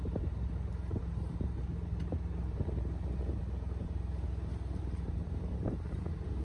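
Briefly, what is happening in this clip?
Yacht's 10-horsepower motor running steadily, a low even drone, with wind buffeting the microphone.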